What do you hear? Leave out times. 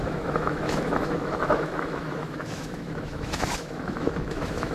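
Rigid fat bike riding down a rocky dirt trail: the fat tyres rolling over dirt and rock, with frequent sharp knocks and rattles as the unsuspended bike hits rocks.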